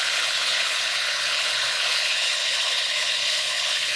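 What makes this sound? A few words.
power drill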